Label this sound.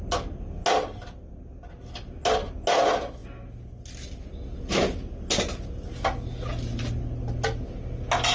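hammer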